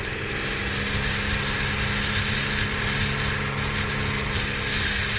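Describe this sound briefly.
Formula Yas 3000 single-seater race car engine running hard and steadily at speed.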